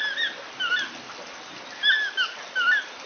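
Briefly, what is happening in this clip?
Toucan calls in three spliced stretches.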